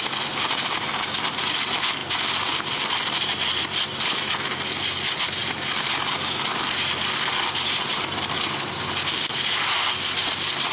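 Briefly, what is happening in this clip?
High-pressure water jet from a hand-held lance blasting concrete off steel reinforcing bars: a loud, unbroken hiss and spatter of water over a constant engine-driven pump drone.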